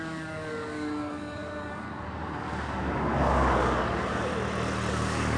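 Engine of a radio-controlled model airplane flying overhead through a barrel roll, its pitch sliding down over the first second or so, then a swell of rushing noise a little past halfway.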